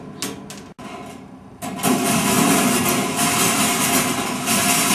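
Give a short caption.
Marbles rolling along the stainless steel wire rails of a rolling ball sculpture: a steady rolling hiss with ringing metal tones.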